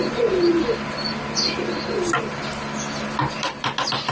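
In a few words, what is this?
pigeon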